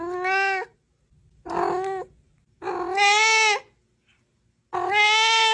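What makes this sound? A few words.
cat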